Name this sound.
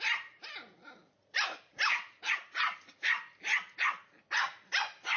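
puppy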